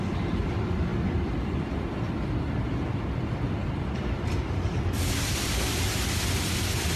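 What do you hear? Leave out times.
TriMet MAX light-rail train rolling slowly past at close range.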